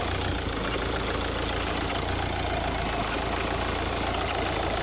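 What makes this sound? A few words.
diesel engine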